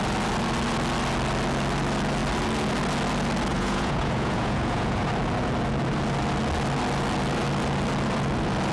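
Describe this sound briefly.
Race car engine running hard lap after lap, heard from inside the car, its pitch rising and falling with the throttle through the turns and straights. Very loud, with the recording near full scale.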